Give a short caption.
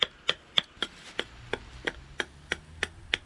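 A large knife chopping into a birch spoon blank held upright on a wooden block, roughing out its shape.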